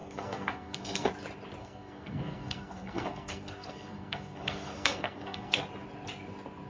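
Two people eating rice and chicken with their hands from plates: scattered soft clicks and taps of fingers and food against the plates, over a faint steady hum.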